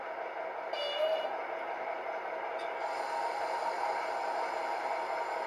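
Model-train sound decoder in an H0 SVT 18.16 diesel multiple unit playing the standing diesel-engine sound through the model's small loudspeaker: a steady running noise. A brief higher tone comes about half a second in, and a click about two and a half seconds in.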